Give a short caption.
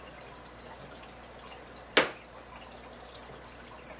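Steady trickling and dripping of water in a home aquarium.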